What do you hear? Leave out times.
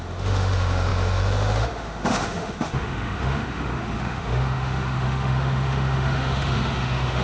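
Tractor engine working hard under load as it pulls a trolley heaped with earth, its note stepping up and down with the throttle.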